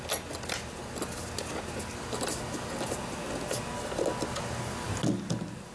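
Small clicks and rattles of a Torx screwdriver turning screws into a plastic instrument cluster housing, with a louder thump about four and a half seconds in.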